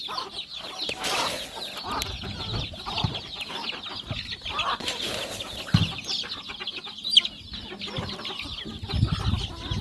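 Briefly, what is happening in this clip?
A flock of free-range native chickens clucking.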